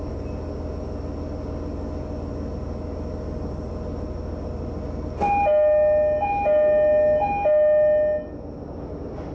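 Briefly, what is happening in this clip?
JR Hokkaido H100 diesel-electric railcar standing with its diesel engine idling steadily.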